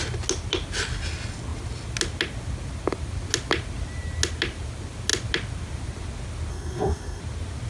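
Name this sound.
radio button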